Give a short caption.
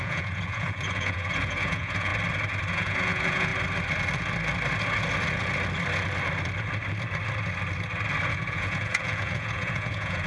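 Racing lawn mower engine running hard and steady at full throttle, loud and close, mixed with rushing noise from the mower crossing rough grass.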